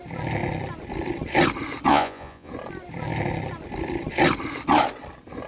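Trapped leopard growling low in its cage, then giving two short, harsh snarls about half a second apart; the growl and the two snarls come again.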